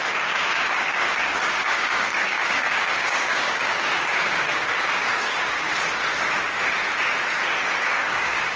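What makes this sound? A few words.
applause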